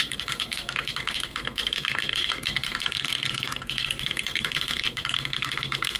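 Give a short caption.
Continuous typing on a Nemui65 mechanical keyboard: Haimu x Geon HG Black linear switches, lubed with 205g0 and filmed, with 67 g springs, on a 1.5 mm aluminium plate with no foam, under ABS keycaps. A dense, even stream of keystrokes with no pauses.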